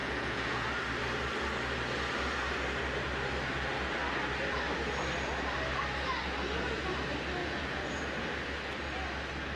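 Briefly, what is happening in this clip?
Diesel railcar engine pulling away, a KiHa 110-series unit on the Hachiko Line.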